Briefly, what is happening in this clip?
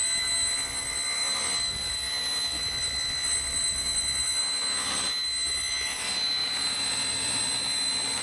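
Table saw with a thin-kerf carbide blade running with a steady, loud, high-pitched whine while ripping a thin mahogany plywood panel into a narrow strip.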